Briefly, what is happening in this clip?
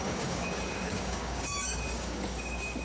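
TTC streetcar running on its rails.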